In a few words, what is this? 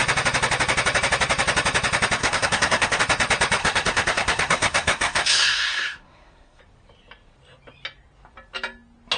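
hydraulic press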